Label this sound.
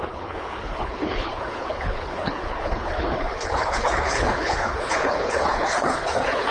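creek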